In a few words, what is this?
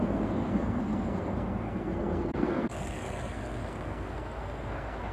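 jet engine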